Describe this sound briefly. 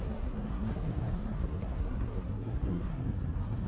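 Strong wind buffeting a helmet-mounted GoPro's microphone on a bicycle ride: a loud, steady, low rumbling rush.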